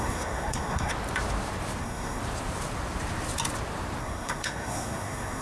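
A few sharp little metal clicks and ticks from a hex key working a bolt on a bicycle's rim-brake arm, in clusters about half a second in and again near the end, over a low steady hiss.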